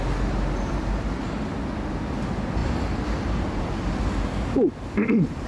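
Steady road traffic passing on a street: an even rushing noise. About four and a half seconds in, two short voice sounds, each falling in pitch, are the loudest thing.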